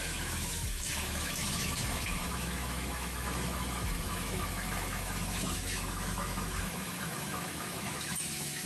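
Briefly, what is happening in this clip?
Kitchen tap running steadily into a steel sink while dishes are washed.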